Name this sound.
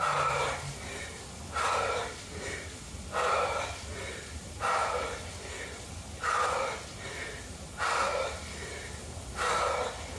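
breathing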